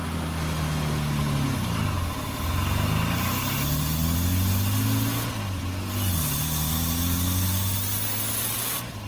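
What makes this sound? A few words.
car engine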